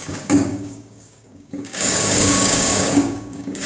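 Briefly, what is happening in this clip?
Industrial single-needle sewing machine stitching lining onto blouse fabric.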